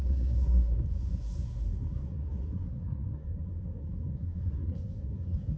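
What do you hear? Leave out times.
A car driving.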